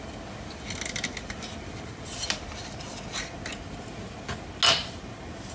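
Metal screw cap being twisted off a glass syrup bottle: a run of faint crackling clicks, then one sharp click about four and a half seconds in as the cap is set down on the counter.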